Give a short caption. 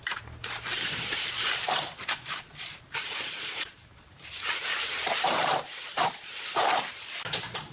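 Steel hand trowel scraping across wet cement mortar as a floor screed is spread and smoothed, rasping in two long stretches of strokes with a pause between them.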